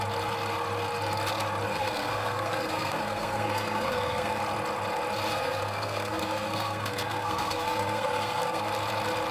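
Miniature ride-on garden railway train running along its track: a steady mechanical hum from the locomotive's drive, with occasional sharp clicks.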